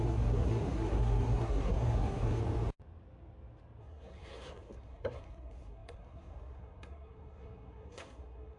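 A handheld power tool runs with a steady, noisy whir and low hum for about three seconds, then cuts off abruptly. After that come a few scattered light knocks of wooden chair parts being handled.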